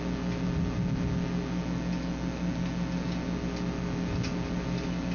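A steady electrical hum with a faint high whine, and a few light, irregularly spaced clicks.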